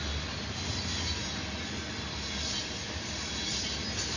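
Freight train of tank cars rolling past close by: a steady rumble of steel wheels on rail, with high-pitched wheel squeal that swells and fades several times.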